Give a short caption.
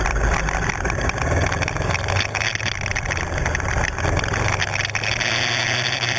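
Kymco 250 sport quad's engine running close up while riding a dirt track.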